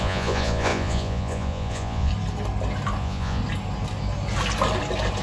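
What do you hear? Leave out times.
Liquid splashing and pouring, with scattered clinks and knocks of utensils over a steady low hum.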